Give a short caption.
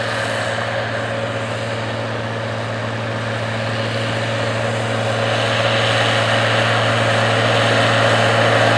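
1966 Cockshutt 1850 tractor's Perkins 354 six-cylinder diesel running steadily under load while pulling a disc harrow through tilled ground.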